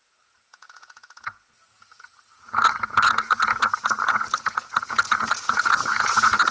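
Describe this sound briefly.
Dry grass and gear rustling and scraping close to the camera as the player moves through the grass.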